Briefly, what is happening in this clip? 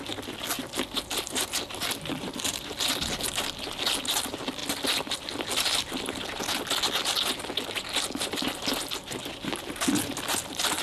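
Four guinea pigs biting and chewing a slice of watermelon: a dense, constant run of small crunching bites as they gnaw into the flesh.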